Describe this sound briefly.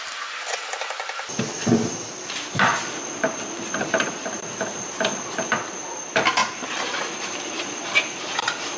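Small screws being driven by hand with a screwdriver into a car stereo's side mounting bracket, with plastic and metal parts being handled: faint, scattered clicks, ticks and scrapes.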